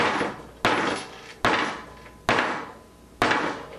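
A framing hammer striking the reinforced toe of a safety work shoe on a wooden table: five heavy blows in steady succession, a little under one a second, each a sharp knock that dies away quickly.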